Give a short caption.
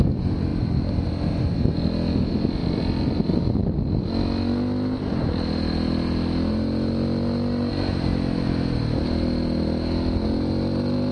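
Motorcycle engine running while riding, its pitch repeatedly rising and falling with throttle and gear changes.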